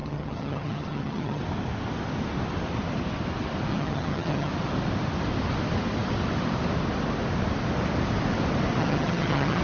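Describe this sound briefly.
Surf washing in and out over a sandy beach, a steady rush of breaking waves and foam, with wind buffeting the microphone.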